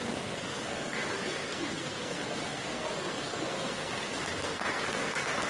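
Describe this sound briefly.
A steady rushing noise.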